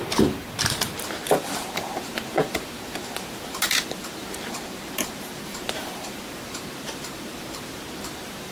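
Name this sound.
painting tools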